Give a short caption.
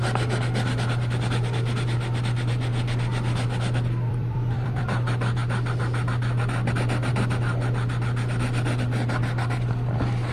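Coloured pencil shading on coloring-book paper: quick, scratchy back-and-forth strokes, broken by a few short pauses, over a steady low hum.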